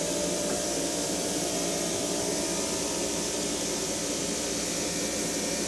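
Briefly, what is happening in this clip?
Steady running noise with a few held tones from the air system of a small homemade Kinyon-style pneumatic forging hammer.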